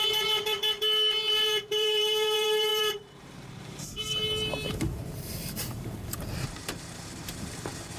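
Car horn honking: a long blast of about three seconds with brief breaks, then one more honk of about a second.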